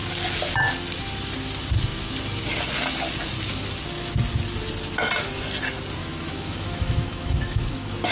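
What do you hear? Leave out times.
Potatoes sizzling in a stainless steel frying pan as they are stirred.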